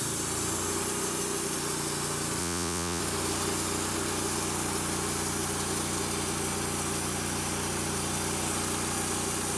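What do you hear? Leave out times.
Wood-Mizer LX150 band sawmill running.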